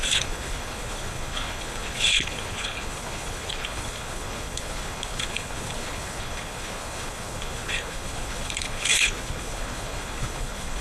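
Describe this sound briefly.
Via ferrata lanyard carabiners clicking and clinking against the steel safety cable.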